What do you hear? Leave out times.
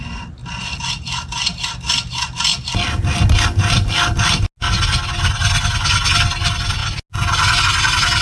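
Steel pivot burnisher rubbing on a watch wheel's pivot turning in a Jacot lathe.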